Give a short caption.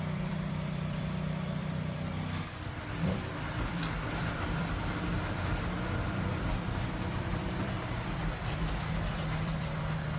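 Heavy diesel truck engine heard from inside the cab, running under load. Several times the engine note drops out briefly and comes back at a new pitch as the manual transmission is shifted through the gears.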